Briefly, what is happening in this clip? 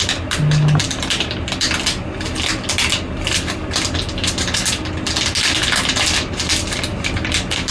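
Foil trading-card pack wrapper crinkling and tearing in the hands as the pack is opened and the cards are handled: a continuous run of irregular crackles and rustles.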